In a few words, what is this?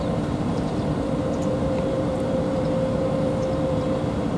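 engine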